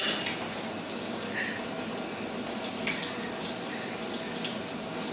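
Tap water running into a stainless-steel sink while dishes are rinsed and scrubbed, with a sharp clink of dishware about a third of half a second in and a few lighter clicks after.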